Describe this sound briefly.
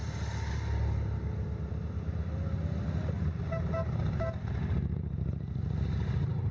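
A line of motorcycles riding past one after another.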